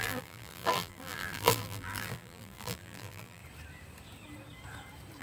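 A few sharp clicks and taps from hands working a plastic basket and its string. Between them come short animal or bird calls, one near the start, a couple in the middle and one near the end.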